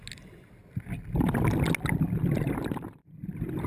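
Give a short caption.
Scuba diver breathing through a regulator underwater: a hiss on each inhale.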